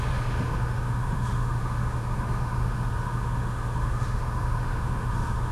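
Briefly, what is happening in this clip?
Steady low mechanical hum of room machinery in a large hall, with a fainter steady higher whine above it and a few faint brief sounds.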